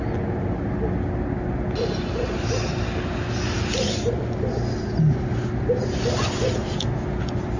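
Soft, irregular popping puffs of two smokers drawing on freshly lit tobacco pipes, a corn cob pipe and a briar, to get the tobacco burning. The puffs are faint and quick, with a brief hiss about halfway through.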